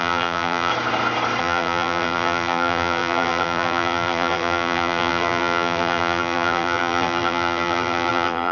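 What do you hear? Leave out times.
A mid-to-late-1800s Morse lathe running under power, its cutter feeding along on its own and turning a reclaimed poplar peg, with a steady machine hum and cutting noise.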